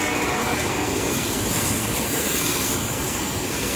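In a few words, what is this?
train horn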